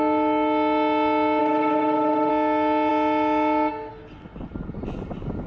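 A diesel locomotive's air horn sounds one long, steady blast of several notes together for about four seconds, then cuts off. A quieter rumble of an approaching train follows.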